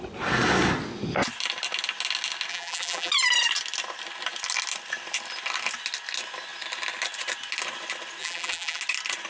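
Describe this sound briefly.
Screwdriver backing screws out of the plastic rear housing of a BMW E30 instrument cluster: many small sharp clicks and ticks.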